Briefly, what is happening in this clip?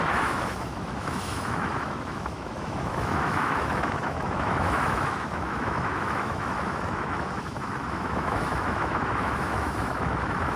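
Wind rushing over the microphone on a moving boat, mixed with the wash of sea water against the hull.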